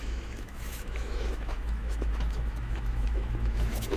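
Soft eating sounds: chewing, with scattered small clicks of forks and a couple of brief rustles of paper food wrappers, over a low steady hum.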